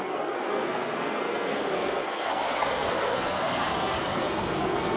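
Lockheed SR-71 Blackbird's twin Pratt & Whitney J58 jet engines in afterburner as it climbs steeply after takeoff: steady, loud jet noise that grows louder about two seconds in.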